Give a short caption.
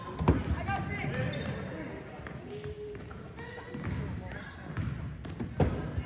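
A basketball being dribbled and bounced on a hardwood gym floor while players and spectators call out, all echoing in a large gym.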